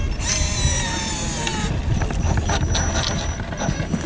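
Small electric winch motor on a scale RC crawler whining as it reels in the line and pulls the truck up a rock. About a second and a half of high whine falls slightly in pitch, followed by light clicks and scrapes.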